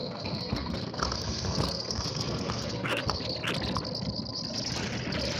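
Electrathon electric race car driving on a wet track: a steady rushing noise of wind and tyre spray, with a few faint clicks.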